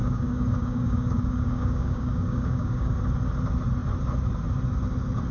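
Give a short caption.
1952 Morris Minor's engine running at a steady cruise of about 30 mph, heard from inside the car as a constant low drone.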